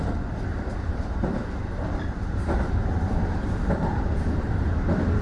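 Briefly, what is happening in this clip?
Aonami Line electric commuter train running on its elevated track, heard from inside the rear cab: a steady rumble of wheels on rail with repeated clicks over the rail joints.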